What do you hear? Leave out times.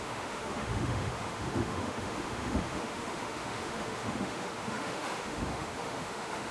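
Steady rushing of a shallow stream over rocks.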